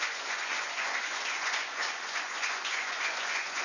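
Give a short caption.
Audience applauding.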